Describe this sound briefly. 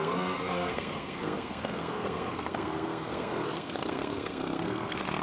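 BSA Bantam trials motorcycle's two-stroke single-cylinder engine revving, its pitch rising and falling over and over as the rider works the throttle. It is under load on a steep climb with the rear wheel spinning.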